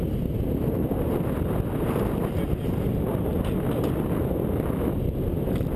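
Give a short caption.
Steady low rumble of wind on the microphone aboard a fishing boat.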